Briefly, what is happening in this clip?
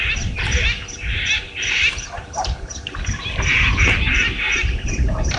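Wild birds calling.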